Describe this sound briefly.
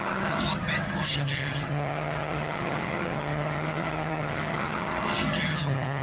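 Renault 5 Turbo rally car's turbocharged engine being driven hard, its revs climbing and dropping through the gears, with several sharp cracks over the engine.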